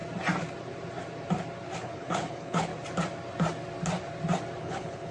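A spoon scraping and knocking against the side of a mixing bowl while stirring thick cornbread batter and working lumps of butter into it, in a steady run of strokes about two to three a second.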